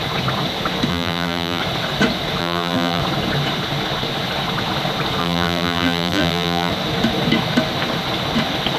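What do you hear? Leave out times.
Mandazi deep-frying in hot cooking oil: a steady sizzle of bubbling oil, with scattered sharp ticks.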